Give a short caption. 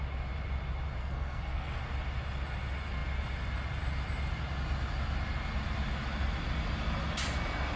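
Tractor-trailer diesel engines and highway traffic running, a steady low rumble under a haze of tyre noise.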